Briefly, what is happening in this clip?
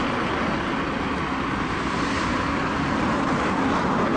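Engines of a Mercedes-Benz Sprinter emergency doctor's car and a fire department rescue truck idling steadily, swelling louder a few times.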